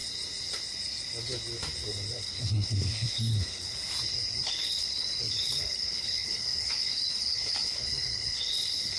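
Night insects, crickets, chirping in a steady high-pitched chorus, with a few low thuds about two and a half to three and a half seconds in.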